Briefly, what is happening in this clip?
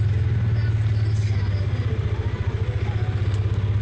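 Polaris side-by-side's engine running with a steady low drone as the machine pulls away in gear, heard from inside its enclosed cab.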